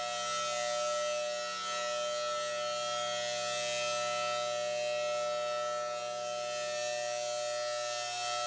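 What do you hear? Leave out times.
Federal Signal Thunderbolt 1000T rotating outdoor warning siren sounding a steady multi-tone chord at full power, not a single tone.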